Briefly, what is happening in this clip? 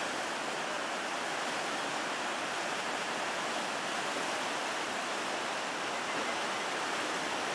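Fast white-water rapids of the upper Yangtze River roaring steadily, with an even rushing sound that does not change.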